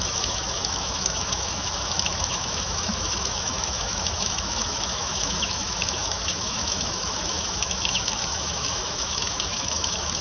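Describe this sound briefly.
Water trickling and splashing steadily down a small rock cascade, with many small drip ticks scattered through it.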